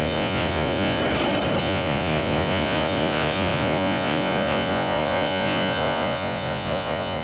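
Coal train wagons rolling over a level crossing, their wheels rumbling and clattering on the rails. Over it a level crossing warning bell rings rapidly, about four or five strokes a second, and stops near the end.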